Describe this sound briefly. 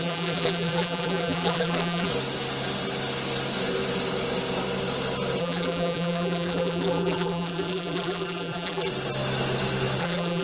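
Homemade CNC router's 775 DC spindle motor running a 2.5 mm three-flute cutter through plywood.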